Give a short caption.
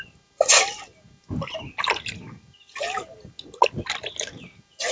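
Water scooped up and poured from a ladle into a steel cooking pot in short irregular splashes.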